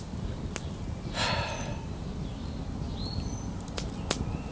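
Wood campfire burning with a steady low rush and a few sharp crackling pops, plus a short breathy hiss about one and a half seconds in.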